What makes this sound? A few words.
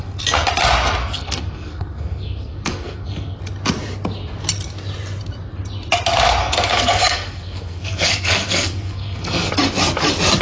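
farrier hammer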